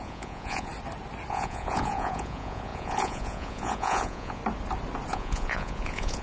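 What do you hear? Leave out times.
Scissors snipping through mackerel while they are cleaned, with scattered small clicks and rubbing from handling the wet fish.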